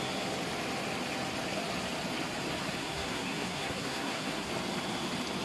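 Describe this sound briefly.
CNC rotary table surface grinder running, its grinding wheel working a ring of scissor blades on the turning table under a flood of coolant. A steady mix of grinding hiss, splashing coolant and machine hum, with a faint high whine.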